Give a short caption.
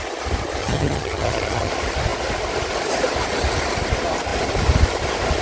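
Fast river rapids rushing steadily, with wind gusting on the microphone in irregular low rumbles.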